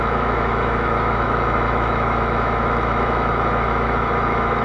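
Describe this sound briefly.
Cub Cadet lawn tractor engine running steadily.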